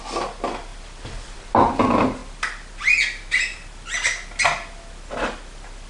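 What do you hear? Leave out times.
Vacuum flask's screw cap squeaking and clicking as it is twisted open.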